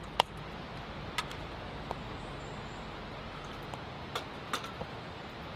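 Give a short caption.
Twig fire in a Bushbuddy wood-burning stove crackling, with scattered sharp pops and snaps.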